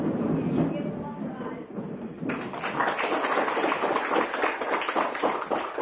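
A class of students sitting down at their desks, with chairs and desks scraping and voices chattering. About two seconds in, many hands start clapping together.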